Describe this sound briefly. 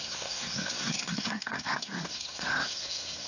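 Fish frying in oil in a steel karahi, a steady sizzle.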